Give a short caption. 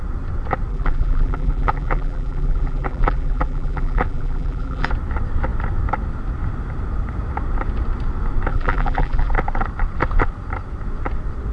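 Wind buffeting the microphone of a handlebar-mounted camera on a moving bicycle, a steady rumble with tyre noise, and frequent short rattles and knocks as the bike rolls over the cracked asphalt.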